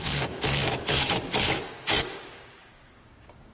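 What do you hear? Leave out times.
Power drill driving a bolt through a long extension bit into a sign's mounting bracket.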